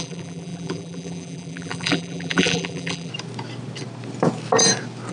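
Metal tools clinking against an angle grinder's spindle as an Allen wrench loosens the stop nut, with a wrench held on the spindle nut: a few scattered clicks and knocks. The loudest, near the end, is a short ringing metal clink.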